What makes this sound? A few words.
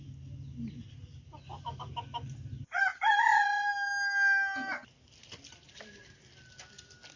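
rooster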